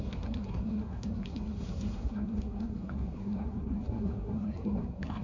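Steady low wind rumble on the microphone with a constant low hum underneath and a few faint scattered ticks.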